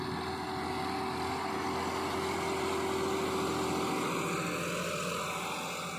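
Swaraj 969 tractor's diesel engine running steadily under load as it drags a laser land leveller through dry soil, a little louder in the middle as it passes close.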